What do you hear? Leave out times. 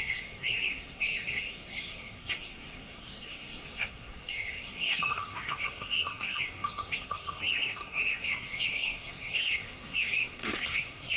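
Footsteps on the forest floor with small birds chirping rapidly and continuously.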